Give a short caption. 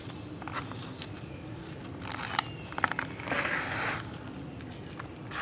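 A dry, gritty block crumbling and crunching between the hands, with crackly clicks as it breaks.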